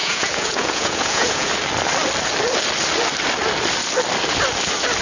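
Dry brush, cane stalks and twigs rustling and crackling against clothing and the camera as someone pushes through a dense thicket on foot; a steady crackling noise.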